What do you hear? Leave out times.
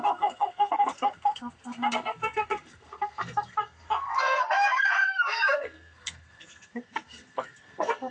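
Domestic chickens clucking steadily and rapidly, many calls overlapping.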